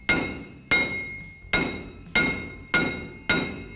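Hammer striking the back of a rusted front wheel hub assembly on a 2WD Chevy Silverado to drive it out of the steering knuckle: six sharp metal-on-metal blows, about one every two-thirds of a second, each ringing briefly. The seized hub is just starting to separate.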